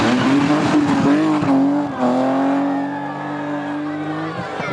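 BMW E36 3 Series rally car's engine under hard throttle as it passes and pulls away. The pitch wavers for the first two seconds, dips briefly about two seconds in, climbs steadily, then drops as the driver lifts near the end.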